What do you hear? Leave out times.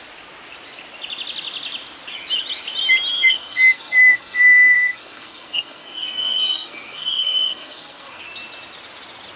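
Little grassbird (Poodytes gramineus) singing: high, clear whistled notes repeated over and over, mixed with chirps.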